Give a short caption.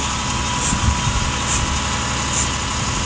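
Bucket truck's engine running steadily while the boom lifts and swings a heavy log on a chain.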